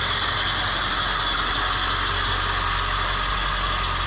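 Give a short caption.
Ford F350's 7.3 Power Stroke diesel truck running steadily, a strong low rumble under a wide, even rush of noise.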